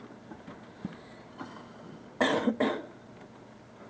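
A person coughing twice in quick succession about two and a half seconds in, over a steady background noise.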